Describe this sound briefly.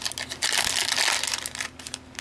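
Foil trading-card pack wrapper crinkling in the hands and being torn open: an irregular run of crackles.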